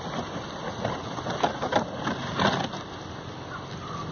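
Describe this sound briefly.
Dry leaf litter rustling and crunching as someone moves through it and stirs it up, with irregular crackles.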